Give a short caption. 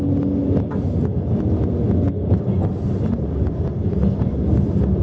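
Passenger train running at speed, heard from inside the carriage: a steady low rumble of wheels on the rails, with a faint hum that comes and goes.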